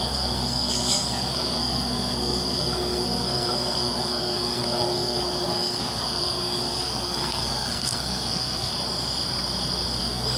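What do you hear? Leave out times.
Steady chorus of insects such as crickets, a continuous high-pitched trilling in the woods, with a couple of faint clicks.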